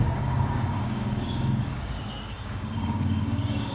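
Steady low background hum with faint high tones joining about a third of the way in.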